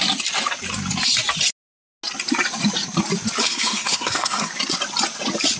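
A crowd of pigs jostling and grunting at a feeding trough while wet slop is tipped in from a bucket, with sloshing and splashing of the liquid feed. The audio drops out completely for about half a second, about two seconds in.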